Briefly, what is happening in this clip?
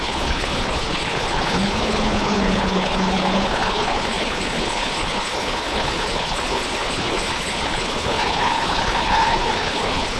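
Outdoor rural ambience.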